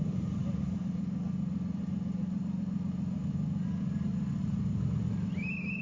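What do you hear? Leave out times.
Off-road 4x4's engine running steadily at low revs as it crawls through deep mud.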